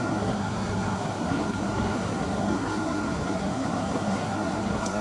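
Wire-cut EDM machine running with a steady hum, a low tone and a fainter higher one over an even machine noise, and a few light clicks near the end.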